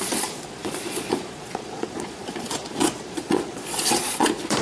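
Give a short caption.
A toy box being opened and its plastic packaging handled.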